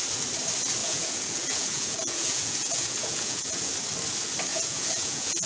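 Chopped onions sizzling steadily in a seasoned cast iron skillet, softening over medium-low heat, with a wooden spoon stirring them and a faint scrape or two.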